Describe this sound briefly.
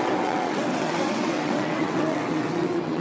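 A pack of race trucks lapping an oval: many engines running at once, their pitches rising and falling and overlapping as they pass.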